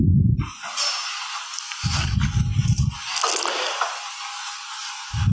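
Breathing into a head-worn microphone: breath puffs striking the mic give loud low rumbles at the start and again about two seconds in, with a long hissing breath running between them.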